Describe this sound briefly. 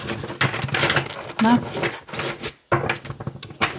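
A deck of oracle cards being shuffled by hand.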